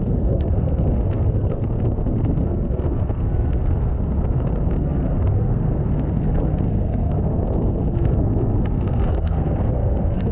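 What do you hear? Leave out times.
Storm noise: strong wind buffeting the microphone, with rain spattering in many small ticks, loud and steady.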